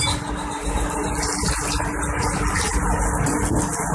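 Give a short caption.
Wire whisk stirring flour batter in a ceramic bowl as cold water goes in, faint scraping and sloshing.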